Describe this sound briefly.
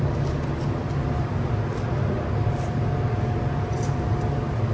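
Steady low hum and rumble of commercial kitchen equipment running, with a faint thin tone that comes and goes above it.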